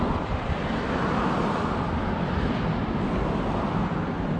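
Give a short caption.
Wind buffeting the microphone over a steady hum of passing road traffic.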